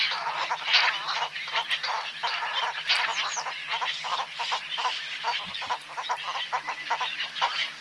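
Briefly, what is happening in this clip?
A large flock of cattle egrets and other waterbirds calling together.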